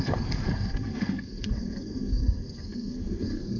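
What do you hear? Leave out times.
Scattered knocks and clatters of a landing net and its handle being picked up and handled in a bass boat, over a low rumble and a steady high-pitched drone.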